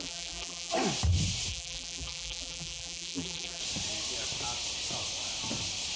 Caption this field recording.
A group of old people talking frog, A lot of people doing aerobics in the mountains, Bird calls, Cicadas cry, Zoom H2n MS+XY